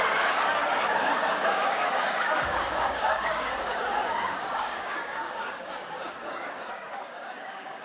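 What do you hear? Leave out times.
Crowd hubbub echoing in a large exhibition hall: many voices talking and laughing at once.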